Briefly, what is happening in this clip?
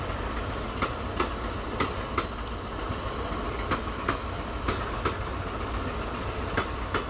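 Passenger train passing, its wheels clicking over the rail joints above a steady rumble.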